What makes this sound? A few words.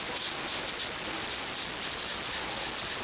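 straight razor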